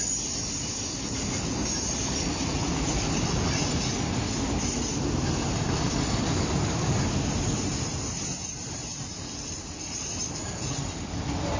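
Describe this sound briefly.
Freight train of boxcars and autorack cars rolling past close by, a steady rumble of steel wheels on the rails.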